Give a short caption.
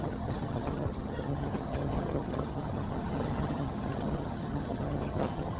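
A vehicle's engine running at a steady note while it is driven along.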